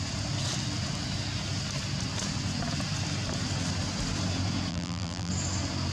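Steady low rumble of a running engine, with a constant high hiss above it and a few faint clicks.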